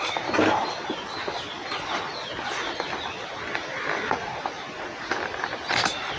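Cardboard multimeter box handled on a table: rustling and a few sharp knocks, the loudest about five and a half seconds in, with birds chirping faintly in the background.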